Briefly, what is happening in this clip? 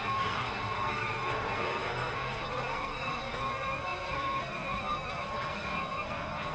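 Sapporo subway Tozai Line train standing at the platform with its doors open, giving a steady hum with several high steady whines from its onboard equipment.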